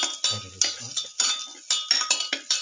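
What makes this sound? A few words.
stir-frying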